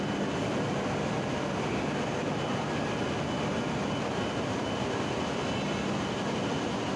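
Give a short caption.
Steady hum and whir of an E7/W7-series Shinkansen standing at the platform, its onboard equipment running, against the noise of a large station hall. The sound stays even with no build-up.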